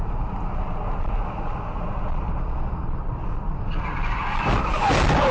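Car's road and engine noise heard from inside the cabin, then about three and a half seconds in, hard braking with tyres skidding on the asphalt as another car cuts across close in front.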